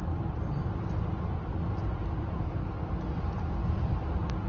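Steady low rumble of road and engine noise inside a car cruising at highway speed.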